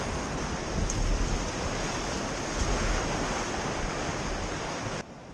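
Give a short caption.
Whitewater rapids rushing and churning around an inflatable raft, a loud, steady wash of river noise with a few brief surges.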